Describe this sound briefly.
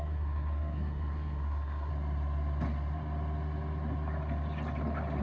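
Bobcat 753 skid steer's diesel engine running steadily under load, with a steady high whine over it, while the machine drives and works gravel with its bucket.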